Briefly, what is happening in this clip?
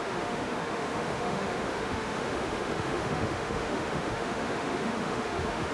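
Steady rushing noise inside an automatic conveyor car wash tunnel: water spraying hard over the car from the arches, with a faint steady hum of the wash machinery underneath.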